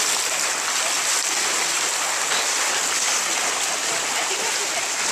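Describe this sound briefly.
Swimmers splashing as they swim across a pool: a steady wash of splashing water.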